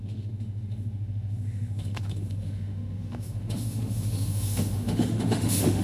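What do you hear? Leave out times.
Diesel locomotive approaching and running past close by.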